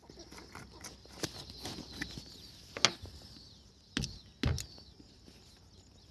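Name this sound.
tractor engine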